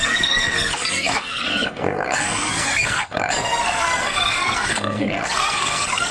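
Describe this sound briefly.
A pen of young white domestic pigs squealing loudly, many high, wavering squeals overlapping almost without a break.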